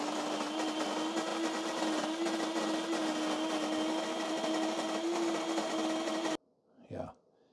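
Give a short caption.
Mr. Coffee electric burr coffee grinder grinding beans.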